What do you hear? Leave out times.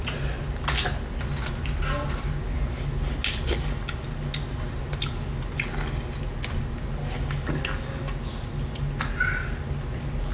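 Cooked shrimp being peeled by hand: scattered small crackles and clicks of the shells breaking, over a steady low hum.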